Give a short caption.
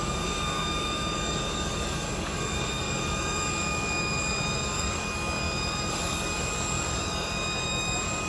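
Dump truck's hydraulic hoist pump whining steadily as the dump bed lifts, its pitch creeping slowly upward, over a steady low rumble.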